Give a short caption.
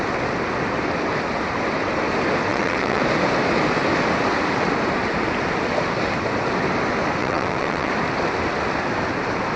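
Floodwater rushing: a river in spate running brown and fast over a flooded football ground, a steady, unbroken rush of water.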